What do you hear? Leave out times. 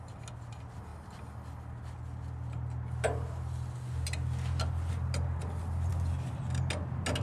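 A steel wrench clinking and tapping against hydraulic hose fittings as they are tightened, in scattered metallic clicks, over a low steady drone.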